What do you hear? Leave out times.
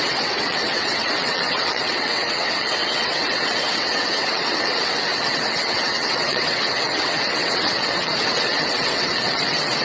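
Steady insect chorus, with a fast, even high trill over an unbroken hiss.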